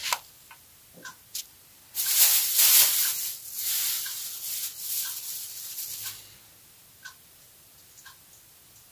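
A few light clicks, then about four seconds of crinkling rustle from a plastic spice packet being handled as seasoning is sprinkled out.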